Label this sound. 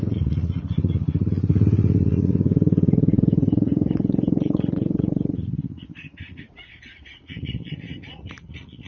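engine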